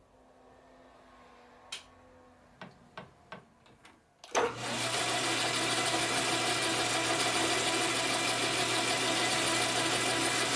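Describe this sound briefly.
A few light clicks.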